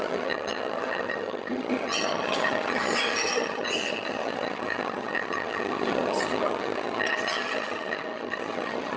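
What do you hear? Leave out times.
Busy weight-room noise during a heavy barbell back squat set: steady background clamour with voices and a few short sharp knocks or clanks scattered through.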